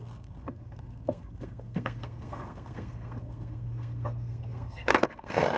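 A steady low hum with faint rustles and small knocks. About five seconds in, loud scraping and rustling handling noise takes over as the camera is jostled.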